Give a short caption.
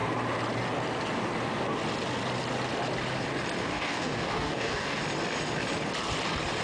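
Steady harbor ambience: a boat engine running with a low steady hum under a haze of wind and water noise, with a few small knocks.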